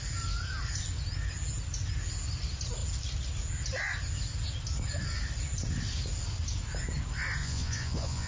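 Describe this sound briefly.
Grey francolins calling softly: short notes, often in pairs, scattered through, with a couple of brief rising notes. A faint steady high whine runs underneath.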